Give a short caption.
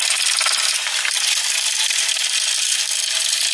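Rapid clicking of a hand ratchet running in the track adjuster bolts on a snowmobile's rear suspension, over a faint steady hum.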